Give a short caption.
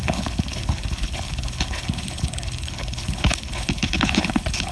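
Hikers' footsteps and trekking-pole taps on a sandy, leaf-littered trail, making irregular clicks and crunches.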